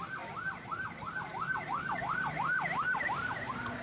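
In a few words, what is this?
siren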